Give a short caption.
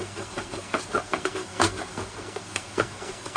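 Irregular small clicks and knocks as the screwless top cover panel of a Trio R1000 receiver is worked loose from the case by hand.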